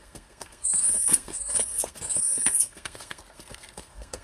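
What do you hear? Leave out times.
Horses' hooves plodding through snow as faint, uneven soft knocks.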